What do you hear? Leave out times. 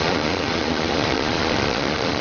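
060-DA (LDE2100) diesel-electric locomotive with a Sulzer engine running steadily as it approaches hauling passenger coaches.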